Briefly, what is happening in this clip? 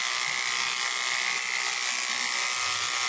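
Electric pet hair clippers running steadily as they shave a dog's fur away from infected bite wounds.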